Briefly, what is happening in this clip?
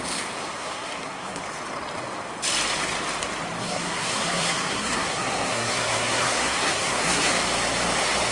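River water sloshing and lapping, with a steady rush and a low rumble underneath that swells and fades.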